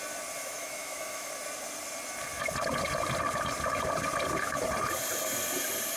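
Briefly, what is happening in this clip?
Scuba diver's exhaled breath bubbling out of the regulator underwater.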